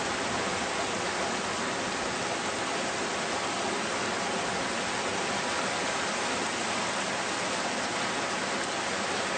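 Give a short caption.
Mountain stream rushing over rocks and pouring down a small cascade: a steady rush of water.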